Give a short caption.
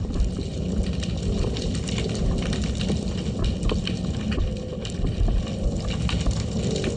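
Underwater sound picked up by a submerged camera: a steady muffled rush of water, broken by many scattered short clicks and knocks.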